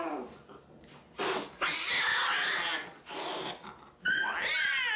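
Cat restrained in a net for an injection, yowling and hissing. A pitched cry trails off just after the start, a few toneless hisses come in the middle, and a long, loud, wavering yowl begins about three and a half seconds in.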